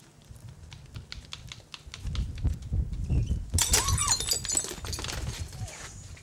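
Hurried footsteps of several people running down stone steps: many quick, irregular clicks over a low rumble, with a loud noisy burst about four seconds in.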